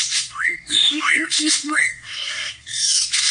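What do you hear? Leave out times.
Greater coucals calling: a few soft low notes.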